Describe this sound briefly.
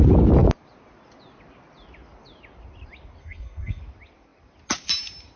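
A single shot from a suppressed .22 Aspen/Seneca PCP air rifle.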